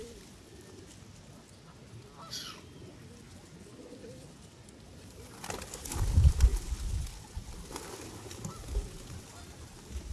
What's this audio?
Soundscapes > Nature
Ambisonics Field Recording converted to B-Format. Information about Microphone and Recording Location in the title.